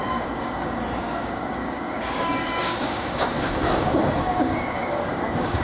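Hiroshima Electric Railway 3700-series resistance-controlled tram running, heard from on board: steady wheel-on-rail rolling noise with the traction motors barely audible. A short high squeal comes about two seconds in, followed by several sharp knocks.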